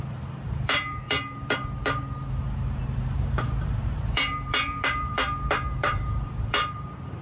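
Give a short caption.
Metal striking metal on a solar rack's rail.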